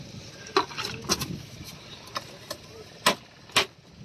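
About six sharp, separate clicks at irregular intervals, the loudest in the second half, over a faint low background rumble.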